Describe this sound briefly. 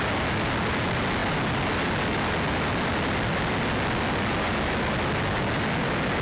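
RC airplane's motor and propeller running in flight, picked up by its onboard camera: a loud, steady drone with a constant hum under a rush of wind noise.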